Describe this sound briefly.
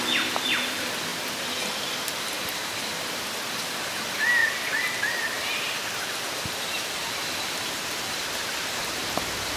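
Steady, soft rain-like hiss of wet forest ambience.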